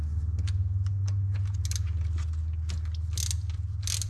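Hand ratchet clicking in short, irregular runs as a spark plug is worked loose from the engine's front cylinder, over a steady low hum. There are a couple of brief rasps near the end.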